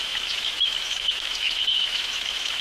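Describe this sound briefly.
Steady rain falling on a pond, a constant high hiss with many irregular louder drips and ticks scattered through it.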